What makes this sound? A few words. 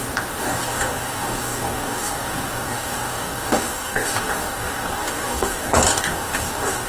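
knocks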